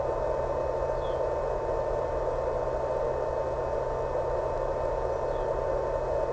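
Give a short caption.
Steady radio static from an analog FPV video link's audio channel.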